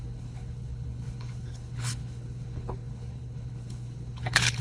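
Oracle cards being handled and shuffled: a faint tap or two, then a quick flurry of card clicks near the end, over a steady low hum.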